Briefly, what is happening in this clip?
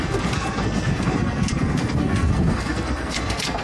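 Boat's Mercury outboard motor idling steadily, with scattered sharp clicks and knocks on deck and a couple of low gusts of wind on the microphone.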